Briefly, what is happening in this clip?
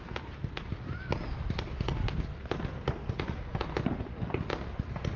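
Fireworks display.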